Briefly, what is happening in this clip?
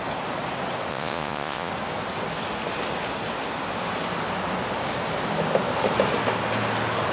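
Steady road-traffic noise at a light-rail grade crossing.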